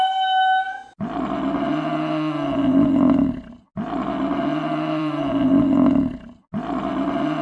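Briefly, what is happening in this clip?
A run of animal calls. Three long, loud, rising-and-falling calls come first.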